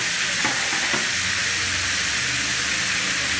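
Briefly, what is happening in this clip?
Vegetables sizzling in hot oil in an aluminium karahi, with a metal spatula scraping and clinking against the pan now and then as they are stirred.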